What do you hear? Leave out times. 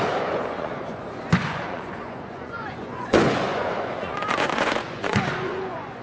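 The Tears From Heaven consumer firework firing aerial shells.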